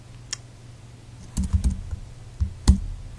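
A few separate computer keyboard key presses, sharp clicks with pauses between them: one about half a second in, a short cluster around halfway, and the loudest near the end.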